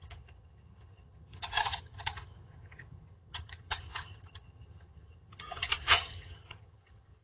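Romanian SKS being loaded from a stripper clip: scattered metallic clicks as cartridges are thumbed down into its fixed ten-round magazine. About five and a half seconds in comes a quick rattle ending in a sharper, louder metallic clack.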